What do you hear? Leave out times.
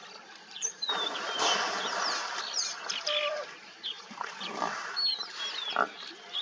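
Birds chirp throughout, with short falling high calls.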